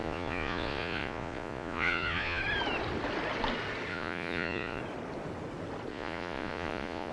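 Gulls calling in three short bouts over a steady faint hiss of wind and water.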